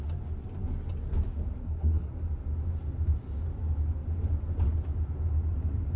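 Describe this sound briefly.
Electric drive motor whine of a Jaguar I-Pace heard inside the cabin over low road rumble.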